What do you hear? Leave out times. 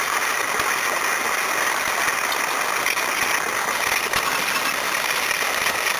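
Skis sliding over the groomed snow of a T-bar lift track while being towed uphill: a steady, loud hiss.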